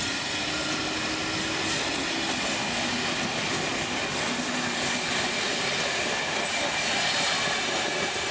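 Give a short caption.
Croatian Railways electric multiple-unit passenger train passing close by.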